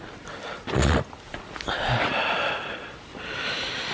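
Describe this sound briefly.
Breathing and movement noise close to the microphone while walking.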